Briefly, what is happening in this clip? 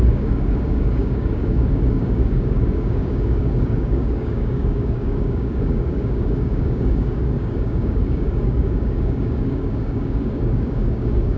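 A car's driving sound at cruising speed.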